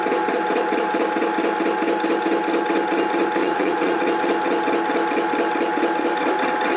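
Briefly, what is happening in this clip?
Indexable face mill on a small milling machine cutting iron: a steady machine whine with a fast, even pulsing as the inserts bite into the workpiece.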